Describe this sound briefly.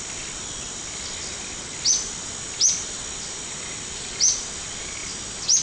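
Tree-canopy ambience: a steady high-pitched insect drone.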